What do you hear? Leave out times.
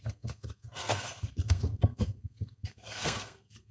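A hand pressing and smoothing soft yeast dough in an oiled frying pan.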